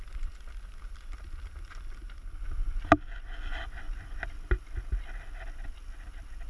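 Rumble of wind and motion on the microphone of a GoPro carried by a runner, pulsing with the jolts of the stride, with a sharp knock about three seconds in and a smaller one about four and a half seconds in.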